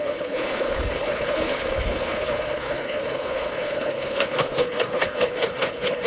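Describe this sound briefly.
Rotary telephone dial: a steady mechanical whir.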